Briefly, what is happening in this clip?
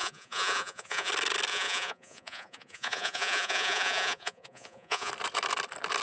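A 10 mm socket tool backing out the bolts or screws that hold a panel over the turn-signal housing.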